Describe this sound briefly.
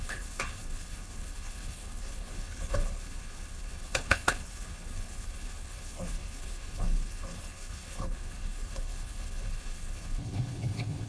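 Food sizzling in a hot pan while being stirred, with scattered sharp clicks of a utensil against the pan.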